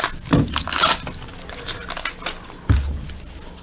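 Glossy trading cards being shuffled through in gloved hands: a few faint, brief slides and taps of card against card.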